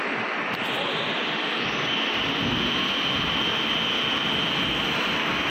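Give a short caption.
Spindleless veneer lathe and peeling line running while peeling a log: a loud, steady machinery roar.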